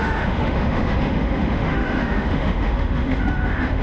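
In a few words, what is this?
freight train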